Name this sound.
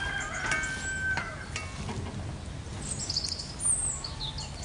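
rooster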